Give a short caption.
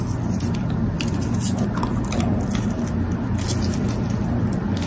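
Wooden stir stick scraping and tapping inside a small plastic resin mixing cup: a scatter of faint small clicks and crackles over a low steady hum.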